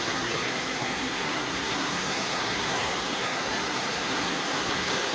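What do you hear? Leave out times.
Steady rush of floodwater, with cars driving slowly through the flooded street.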